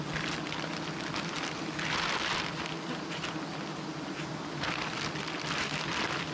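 Swarm of giant honey bees buzzing as a steady hum around their opened nest. A louder rustle, likely the plastic bag being handled, comes about one and a half seconds in, with smaller rustles later.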